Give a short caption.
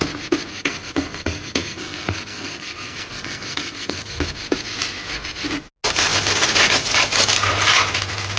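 Coarse scouring sponge scrubbing burnt-on crust off a stainless steel saucepan: a run of rasping rubbing and scratching strokes of rough sponge on foamy metal.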